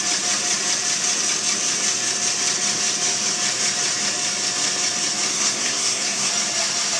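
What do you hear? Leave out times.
Bandsaw running and ripping a Newfoundland juniper (larch) log, a steady motor drone with the hiss of the blade in the wood.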